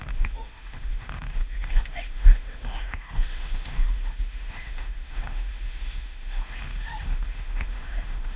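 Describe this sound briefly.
Low, uneven rumble and knocks from a body-worn action camera being jostled as its wearer climbs into a pipe. Scattered short calls and voices of other people come through at the same time.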